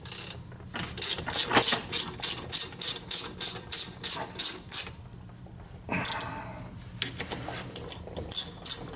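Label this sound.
ratchet wrench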